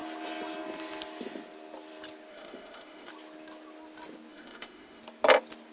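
Small metal clicks and taps as pliers and a bent-nose tool grip and work a small assembly of tin can lids, with one louder metallic clank a little before five and a half seconds in.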